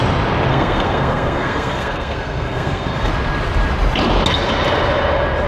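Indoor ice rink ambience: a steady hiss with a faint steady tone. A sharp knock comes at the start, and a louder hard clack with a brief metallic ringing comes about four seconds in.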